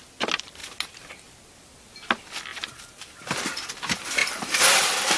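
Knocks and clanks as a wooden barn door is opened, then a large wire-mesh cage trap rattling and scraping as it is hauled out through the doorway, with the loudest harsh rattle near the end.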